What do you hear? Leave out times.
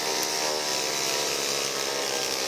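Speedway bike engines racing, heard from an on-board camera: 500cc single-cylinder methanol engines at full throttle. The pitch rises and falls as the bikes drive through the bends, over a steady high hiss.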